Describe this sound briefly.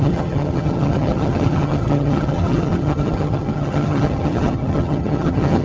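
Steady rumble of a vehicle driving along a dirt road, engine and tyre noise.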